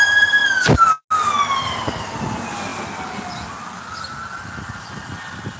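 An emergency vehicle's siren wailing: a high held tone that slides down about a second in, then climbs again more faintly. About half a second in there is a sharp click, and all sound cuts out briefly.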